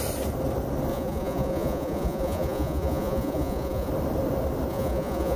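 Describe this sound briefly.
Airliner cabin noise during the descent: the steady low roar of the jet engines and airflow heard from inside the cabin, with a faint steady hum. Four short clicks stand out over it.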